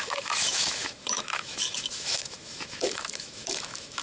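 Ice and snow crunching and cracking in a string of irregular sharp crunches, about ten in all.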